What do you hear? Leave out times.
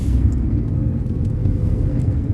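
Steady low rumble of tyre and road noise inside a car's cabin as it drives on a snow-covered highway, with a faint steady hum and a few brief faint ticks.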